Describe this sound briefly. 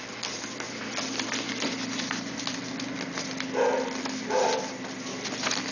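A sheet of paper rustling and crackling as it is creased and folded by hand into a paper plane.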